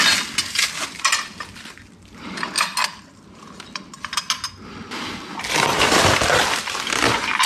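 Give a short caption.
Plastic wrap crinkling and crackling as it is cut with scissors and peeled off aluminum wagon parts.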